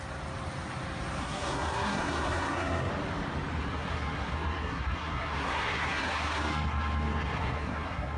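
Road traffic: a steady low rumble, with two vehicles passing by, each swelling and fading over a second or one, about one seconds in and again about five seconds in.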